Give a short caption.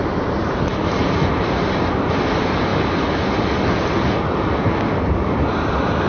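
Car interior noise while driving on a snow-covered street: a steady low rumble of the engine and tyres heard from inside the cabin.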